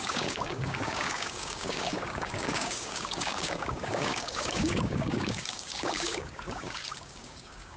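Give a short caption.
Oars of an inflatable boat dipping and pulling through still lake water, rowing strokes with splashes and drips.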